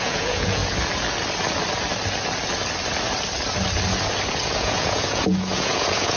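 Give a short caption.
Heavy rain falling steadily on the ground and trees.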